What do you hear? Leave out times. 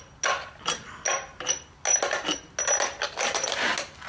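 Irregular sharp metallic clinks and clatter, a dozen or so, some ringing briefly: loosened steel head bolts being pulled by hand from the cast-iron cylinder head of a Dodge 230 flathead six and dropped together.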